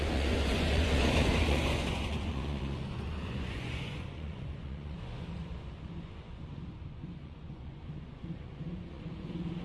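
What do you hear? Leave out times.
Road traffic: vehicles passing one after another.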